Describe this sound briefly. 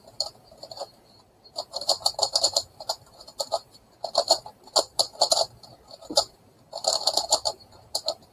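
Megaminx being turned at speed: bursts of quick plastic clicking and clacking from the twisting faces, with short pauses between bursts.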